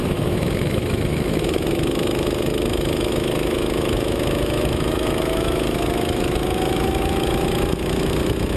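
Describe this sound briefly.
Rental go-kart engine running hard on the lap, its pitch climbing slowly as the kart gathers speed.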